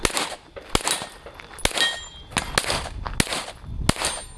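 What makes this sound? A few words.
gunshots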